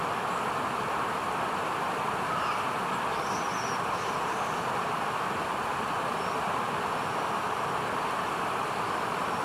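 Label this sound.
river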